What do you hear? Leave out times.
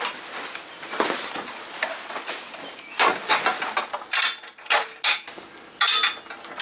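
Metal trellis security gate rattling and clacking as it is lifted and fitted into its top track.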